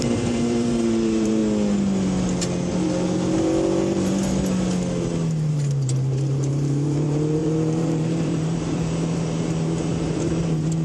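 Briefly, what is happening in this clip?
Car engine heard from inside the cabin over steady tyre and road noise, holding an even note for most of the stretch.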